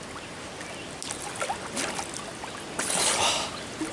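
Lake water splashing and sloshing around a person swimming: a few small splashes and drips, then a louder splash past the middle.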